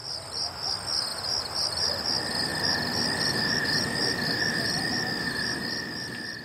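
Crickets chirping in a steady pulsing rhythm, about five chirps a second, with a second steady high trill joining about one and a half seconds in: a night-time cricket ambience. It fades in at the start and cuts off abruptly at the end.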